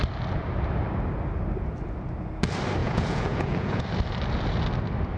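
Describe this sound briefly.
Fireworks display: aerial shells bursting in a run of sharp bangs.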